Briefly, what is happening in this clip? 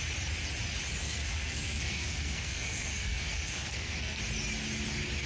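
Outdoor ambience with a steady low rumble and a light hiss.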